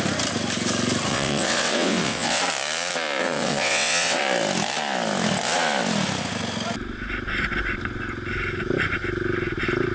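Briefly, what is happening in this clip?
A Honda TRX450R sport quad's single-cylinder four-stroke engine, with a full DASA Racing exhaust, revving up and down again and again.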